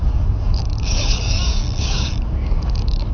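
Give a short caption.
A fishing reel whirring in several short stretches.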